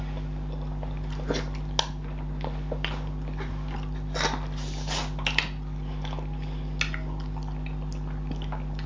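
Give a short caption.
Close-up mouth sounds of people eating fufu and okra soup with their hands: scattered short wet smacks and clicks of chewing and finger-licking, over a steady low hum.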